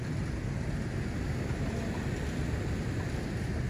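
Wind buffeting a phone's microphone: a steady, fluttering low rumble with no distinct events.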